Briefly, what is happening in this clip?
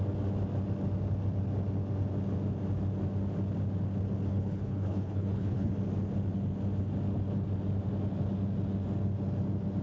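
Ski plane's propeller engine running steadily: a loud, constant low drone with a few steady tones above it and no change in pitch.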